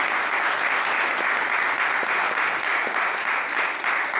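Audience applauding: a roomful of people clapping, easing off slightly toward the end.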